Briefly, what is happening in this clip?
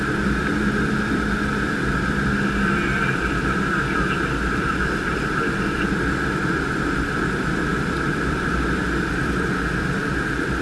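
Steady flight-deck noise of a Gulfstream G550 business jet in flight: a constant rush and hum over a low rumble, with a thin steady high whine.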